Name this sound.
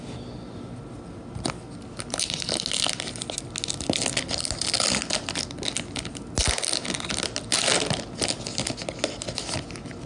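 card pack wrapper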